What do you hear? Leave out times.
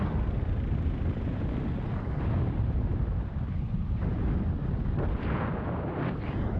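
Wind buffeting the microphone of a head-mounted camera during a parachute canopy descent: a steady low rumble with a few brief gusts flaring up.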